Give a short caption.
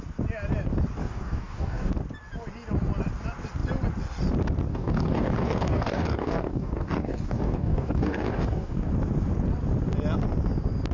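Wind buffeting the microphone, a loud low rumble that swells and eases in gusts.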